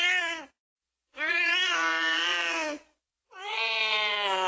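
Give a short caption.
Cats caterwauling while mating: a string of about seven drawn-out yowls that swoop up and down in pitch with short gaps between them.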